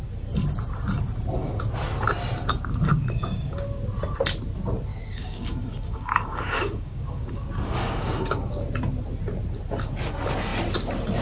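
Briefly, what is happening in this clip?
A person biting and chewing buckwheat flatbread (fapar roti), with many irregular mouth clicks as she chews.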